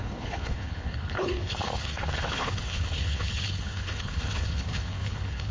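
Steady low rumble of background noise, with a brief faint tone and a few light clicks about one to two and a half seconds in.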